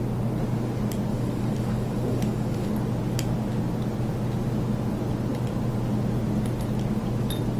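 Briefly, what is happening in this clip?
Small, sharp metallic clicks come irregularly, about nine in all, as a key is worked in a chrome cam lock's cylinder, turning the cam and being pulled out. They sit over a steady low electrical hum.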